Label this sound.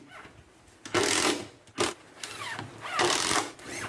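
cordless drill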